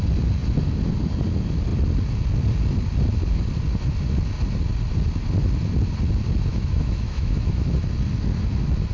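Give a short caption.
Steady wind rush on the microphone of a motorcycle being ridden at road speed, with the bike's engine and road noise underneath.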